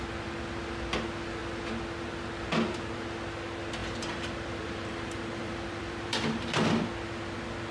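Automatic transmission clutch plates and drum being handled and set down on a workbench: a light click about a second in, a knock near three seconds and a louder double knock near seven seconds, over a steady background hum.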